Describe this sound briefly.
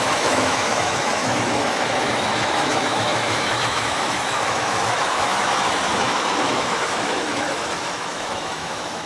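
Model HST (InterCity 125) train running on model railway track: a steady electric motor hum and rolling wheel noise with a faint high whine.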